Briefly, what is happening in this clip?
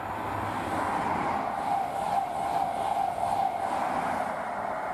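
An East Midlands Railway Class 43 HST (InterCity 125) passing through the station at speed.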